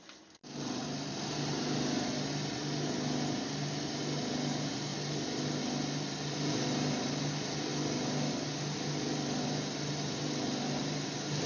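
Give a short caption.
Shoe-repair finishing machine running, its motor spinning sanding wheels on a long shaft with a steady low hum.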